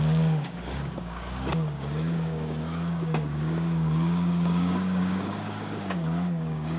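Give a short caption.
Jeep TJ engine revving in repeated bursts as it climbs a steep, rutted off-road track, the pitch rising with each push of the throttle.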